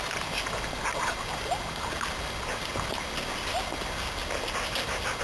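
Scattered light steps and hoof clicks of a miniature Shetland pony and its handler on a stony, leaf-covered path, over a steady outdoor hiss, with two short faint chirps.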